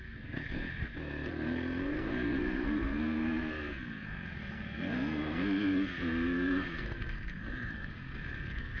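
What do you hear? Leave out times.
KTM motocross bike's engine revving hard and easing off again and again, the pitch climbing in surges through the gears and dropping away between them, heard close up from the rider's helmet.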